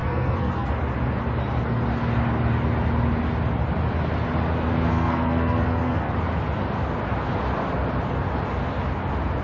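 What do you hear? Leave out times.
Steady hum of road traffic passing at night.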